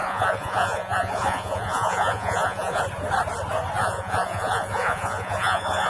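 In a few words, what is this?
dog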